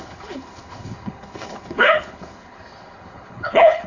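Bedlington terrier puppy barking twice, two short sharp barks about two seconds apart, wary of a snowman it is unsure of.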